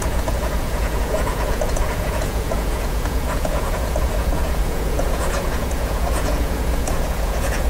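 Stylus writing by hand on a tablet: faint scratching with many small ticks as the tip strokes and lifts.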